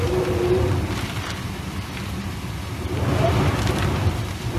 Old window gusty wind
A recording of wind and rain at an old window. The wind is gusty and is whistling through the gaps. Could create a a great creepy background atmosphere.
spooky-atmosphere, old-window, wind, windy, creepy-vibe, winter, gust, whistling-wind, weather, gusts, cold, isolated, gale, bleak, storm